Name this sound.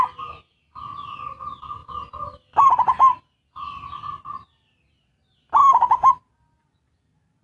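dove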